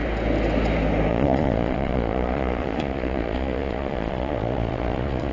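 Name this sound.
wind noise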